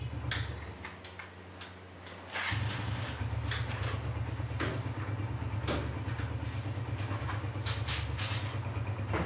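Honda CG 125's air-cooled single-cylinder four-stroke engine running at idle. Its sound drops away a second or so in and comes back abruptly about two and a half seconds in. Scattered sharp clicks or knocks sound over the running engine.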